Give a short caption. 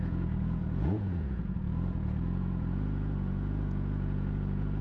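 Kawasaki ZX-10R inline-four sport bike running under way, its engine note rising and falling with the throttle.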